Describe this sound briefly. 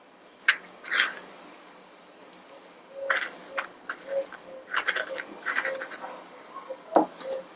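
Empty avocado skins handled and set down on a wooden plate.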